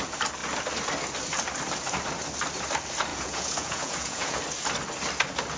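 Water-powered sawmill machinery running: the waterwheel-driven friction winch hauling the saw carriage back, heard as a dense, steady rattle of many small knocks over a low rumble.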